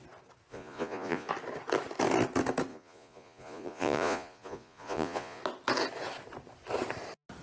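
A cardboard shipping box being torn open by its pull strip and its flaps pulled back: several short bursts of tearing and rustling cardboard.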